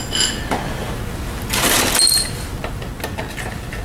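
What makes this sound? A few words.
metal tools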